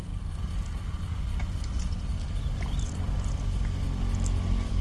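Low, steady rumble of wind buffeting the microphone, with a few faint scattered ticks.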